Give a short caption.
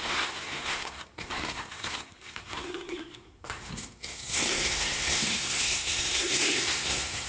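Aluminium foil being crumpled and pressed by hand around a cone-shaped form.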